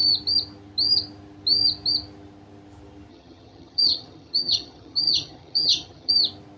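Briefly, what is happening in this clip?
Baby chicks peeping.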